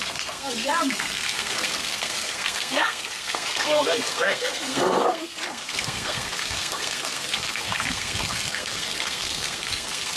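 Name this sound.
dripping water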